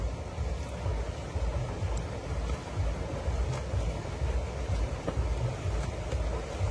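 Steady rush of a shallow river flowing over a small rocky cascade, with a constant low rumble and occasional splashing as hands scoop and throw the water.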